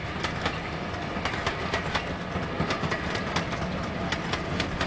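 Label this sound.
steam train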